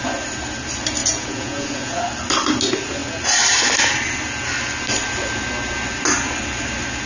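A scattering of light clicks and knocks with a brief rustle about three and a half seconds in: handling sounds as a metal bangle is laid down on a soldering brick and the phone camera is picked up and turned.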